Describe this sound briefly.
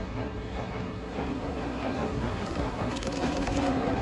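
A passenger train of five 12-series coaches with an EF64 electric locomotive crossing a steel girder bridge: a deep rumble of wheels on the bridge with clickety-clack from the rail joints.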